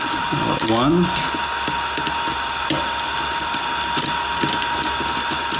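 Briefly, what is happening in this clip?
Precision screwdriver turning out tiny Phillips screws from a drone controller's circuit board: a run of small clicks and ticks as the bit works the screws.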